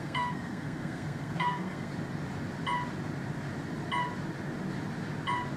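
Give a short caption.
Otis high-speed elevator car in motion, a steady low hum of the ride.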